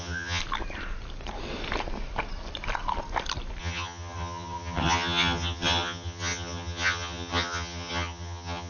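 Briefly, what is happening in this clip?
Close-miked chewing of soft potato-and-mushroom dumplings by two people, full of small wet mouth clicks and smacks scattered irregularly throughout.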